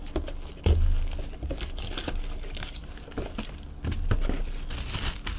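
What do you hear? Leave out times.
Plastic wrap and foil trading-card packs crinkling and tearing as a box of cards is unwrapped and the packs handled.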